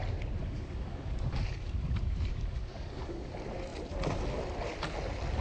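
Wind buffeting the microphone over water washing and slapping against a small boat, with a few short sharp knocks scattered through.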